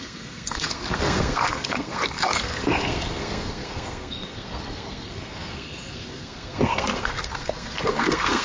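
Water splashing and sloshing in two spells of irregular splashes, about a second in and again near the end, over the steady rush of a stream.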